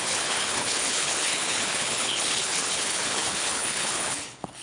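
Compressed-air blow gun blasting a loud, steady hiss into the bobbin and feed-dog area of an industrial sewing machine, blowing out lint and debris. The blast cuts off for a moment near the end and starts again.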